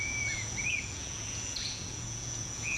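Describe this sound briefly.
Tropical rainforest ambience: insects keep up a steady high-pitched drone.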